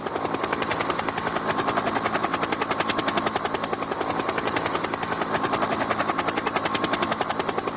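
Helicopter rotor chopping rapidly and evenly, with a steady drone beneath, heard from the helicopter itself; it begins abruptly.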